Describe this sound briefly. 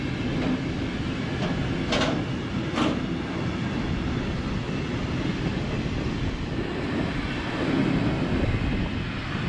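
Freight train of covered hopper wagons rolling past, a steady rumble of wheels on the rails.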